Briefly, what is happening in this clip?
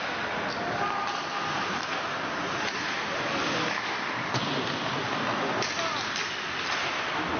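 Ice hockey game in play: repeated sharp knocks of puck and sticks and thuds against the boards, over spectator chatter.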